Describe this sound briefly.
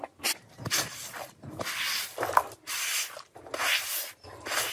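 Rubber floor squeegee pushed in short, repeated strokes across a soaked rug, swishing muddy, soapy wash water along ahead of its blade.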